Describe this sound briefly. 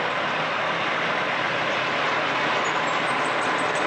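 Semi-truck hauling a shipping container approaching, its diesel engine and tyre noise growing steadily louder as it nears.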